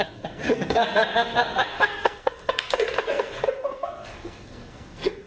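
Two men laughing hard in quick bursts that die down about halfway through, with a short chuckle near the end.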